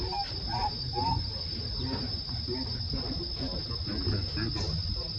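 Steady high-pitched drone of insects calling, with a low rumble underneath and three short faint chirps about half a second in.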